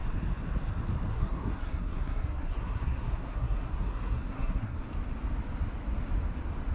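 Steady rushing wind noise on a body-mounted action camera's microphone while cycling, with road and traffic noise mixed in.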